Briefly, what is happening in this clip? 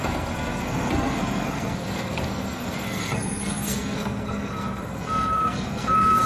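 Mack LR front-load garbage truck running as it pulls in and manoeuvres, its engine steady throughout.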